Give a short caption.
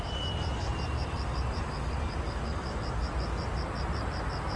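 Insects chirping in an even, rapidly pulsing high-pitched rhythm, over a steady background hiss and low rumble.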